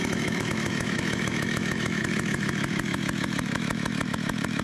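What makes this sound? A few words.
chainsaw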